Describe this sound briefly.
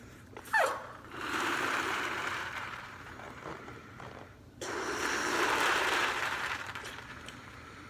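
A clear latex balloon with confetti inside being blown up by mouth.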